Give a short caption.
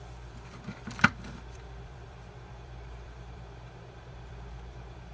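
Handling of a plastic Kobalt 24 V battery pack on a workbench.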